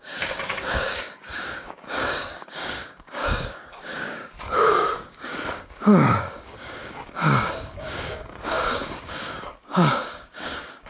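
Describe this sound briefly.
A runner breathing hard mid-run.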